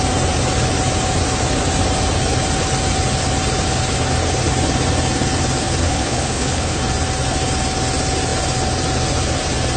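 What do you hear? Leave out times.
Steady, loud drone of an aircraft in flight: a low hum with one constant whine above it and a broad rushing noise over everything, unchanging throughout.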